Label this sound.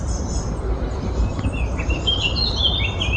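bird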